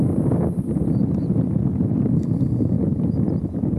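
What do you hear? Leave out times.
Wind blowing across the microphone: a steady low rush with no distinct events.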